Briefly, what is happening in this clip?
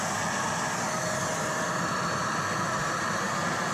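Tacklife electric paint sprayer running continuously while spraying paint: a steady motor-and-air noise with a constant whining tone in it.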